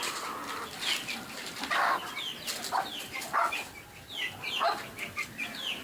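Chicks peeping over and over in short, high chirps that fall in pitch, with a few louder, sharper clucks from the hens in between.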